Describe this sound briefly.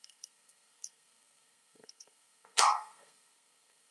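Small steel hex keys and an aluminium camera L-bracket handled on a wooden table: a few light metallic clinks.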